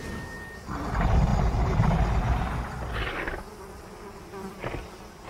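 Flies buzzing, and a deep, rumbling dinosaur growl made for a Tyrannosaurus rex. The growl starts about a second in and lasts about two seconds; it is the loudest sound here.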